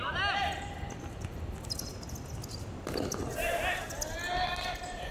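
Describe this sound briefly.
Players shouting to each other during a five-a-side football game on a hard court, with sharp thuds of the ball being kicked.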